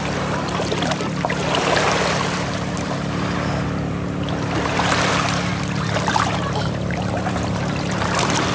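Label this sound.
waves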